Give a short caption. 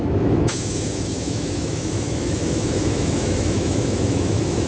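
Compressed-air spray gun spraying primer.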